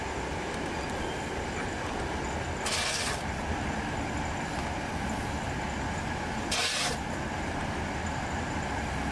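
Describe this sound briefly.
Continuous carbonization furnace machinery running with a steady mechanical drone.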